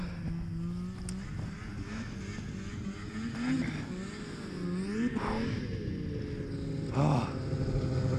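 Snowmobile engine running, its pitch rising and falling as the throttle changes.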